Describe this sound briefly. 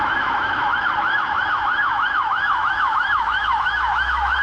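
A Mercedes-Benz Atego fire engine's diesel engine running as the truck pulls out, with no siren.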